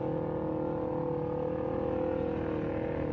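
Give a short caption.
Side-by-side UTV engine running steadily, loud.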